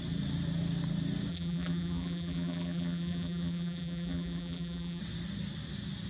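Steady low rumble of outdoor background noise, with a steady high drone above it and a few faint clicks about two seconds in.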